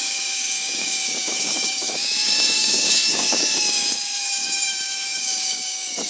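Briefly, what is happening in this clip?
Handheld angle grinder running with its disc pressed against the rusty steel blade of a grub hoe, grinding off rust: a steady motor whine whose pitch dips slightly each time the disc bears down, over a gritty scraping hiss.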